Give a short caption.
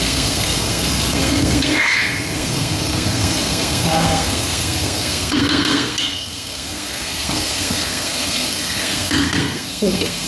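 Food sizzling steadily in a frying pan.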